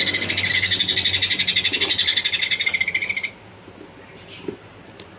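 Baby sun conure chicks calling, a rapid, evenly pulsed rasping call that goes on for about four seconds and stops abruptly.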